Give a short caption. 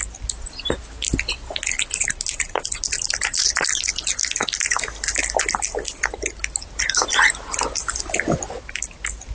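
Domestic cat chewing chunks of raw meat close to the microphone: wet smacking and crunching with many sharp clicks of the teeth.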